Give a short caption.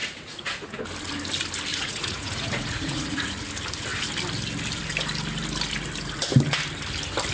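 Tap water running and splashing into a stainless steel sink while a raw eel is rinsed and rubbed by hand, with a few knocks against the sink.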